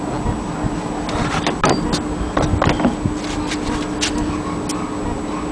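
Irregular small metallic clicks and knocks from an antique Maxfield Agenoria sewing machine being handled, the loudest two about a second apart near the middle.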